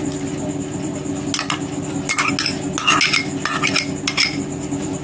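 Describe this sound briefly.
A spoon clinking and scraping against bowls as grated carrot is tipped from a small bowl into a larger one.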